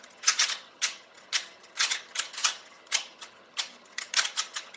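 Cyclone Boys 3x3 speed cube being turned quickly by hand in a speedsolve: hard plastic clicking and clacking of the layers, in short uneven bursts about twice a second.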